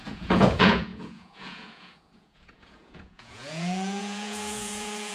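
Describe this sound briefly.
A wooden batten knocking and scraping as it is lifted and moved across the hull floor. After a short pause, a corded random-orbit sander spins up with a rising whine that settles into a steady hum, and its hiss grows as it starts sanding the fibreglass floor to rough it for glue.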